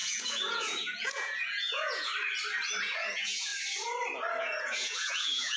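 Many caged white-rumped shamas singing at once, a dense, unbroken mix of overlapping whistles and quick chirps.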